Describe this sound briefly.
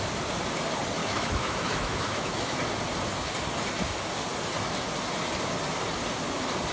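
Heavy rain pouring down in a steady, dense hiss, with water running over a flooded street.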